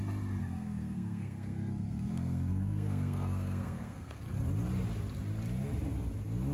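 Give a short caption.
Off-road SUV engine revving up and down in repeated swells while the vehicle crawls over a rough, rutted forest trail.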